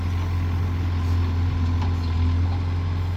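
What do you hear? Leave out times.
Diesel engine of a JCB 3DX backhoe loader running steadily under load as it digs with its rear bucket.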